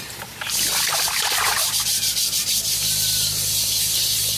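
Rapid, rough scrubbing and scraping as a fire-singed goat head is rubbed by hand to strip off the charred hair and skin, starting about a second in.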